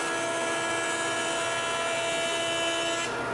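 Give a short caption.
Jet JJP-12HH jointer/planer with a helical cutterhead face-jointing a birch board: a dense cutting hiss over the steady whine of the machine and dust collector.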